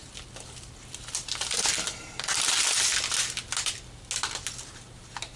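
Small plastic bags of diamond-painting drills crinkling as they are handled: a run of rustles that starts about a second in, is loudest around the middle, and ends with a few short crackles.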